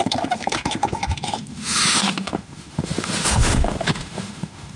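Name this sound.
pouring water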